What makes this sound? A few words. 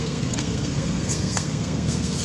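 monkey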